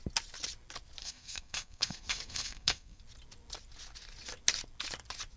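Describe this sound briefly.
A tarot deck being shuffled by hand to pull a clarifying card: a quick, irregular run of card flicks and snaps.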